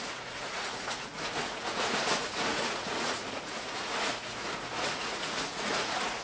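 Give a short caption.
Plastic packaging crinkling and rustling as a jersey is unwrapped and unfolded by hand, a dense run of small crackles.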